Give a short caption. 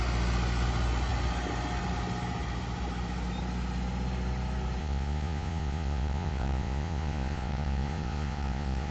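Kubota L5030 HST loader tractor's four-cylinder diesel engine running steadily as the tractor drives slowly over gravel.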